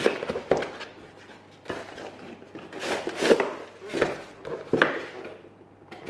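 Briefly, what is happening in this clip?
Unboxing handling noise: a cardboard box, foam inserts and a plastic bag being opened and pulled apart, with rustling and crinkling and irregular sharp knocks on a glass tabletop.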